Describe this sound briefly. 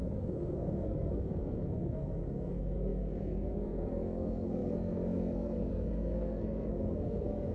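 Steady low rumble of road and engine noise from a slow-moving vehicle carrying the camera, picking up speed from walking pace to about 26 km/h.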